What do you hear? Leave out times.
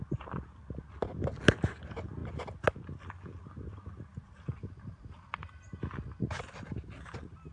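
Footsteps crunching through dry fallen leaves, in irregular steps.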